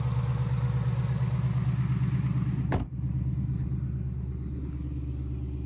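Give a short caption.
2019 Mustang GT's 5.0-litre V8, fitted with an aftermarket exhaust, idling steadily soon after a cold start, with no ticks or odd noises.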